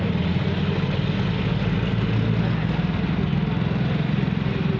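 A vehicle engine running steadily with a low, evenly pulsing note, heard from inside the vehicle as it drives slowly along a street, with a steady hiss of road noise above it.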